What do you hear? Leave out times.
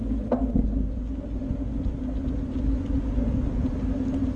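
Wind buffeting the microphone of a bike-mounted action camera, over a steady hum from the bicycle rolling along the road.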